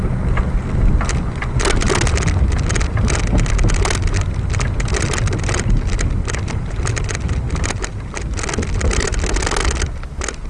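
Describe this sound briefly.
Wind buffeting the microphone of a moving camera: a steady low rumble.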